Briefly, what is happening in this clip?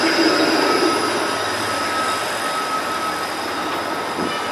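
Toronto Flexity Outlook low-floor streetcar approaching and passing close by.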